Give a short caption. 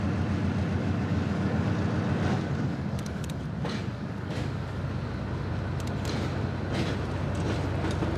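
A narrow-gauge diesel locomotive hauling passenger coaches past, its engine running over the clatter of wheels on the rails.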